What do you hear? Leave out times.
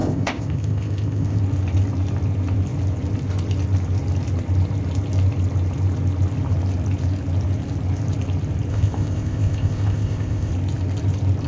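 Chicken caldereta simmering and bubbling in a nonstick pan over a steady low hum.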